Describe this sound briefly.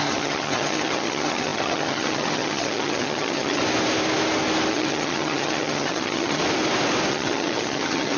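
PET bottle washing line running: a steady, even rush of machinery and churning water with a low motor hum underneath, unchanging throughout.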